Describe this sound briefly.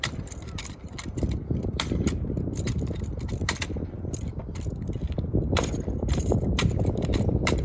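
Sharp, irregular clicks and slaps from a drill routine: boot heels striking asphalt and hands smacking a drill rifle.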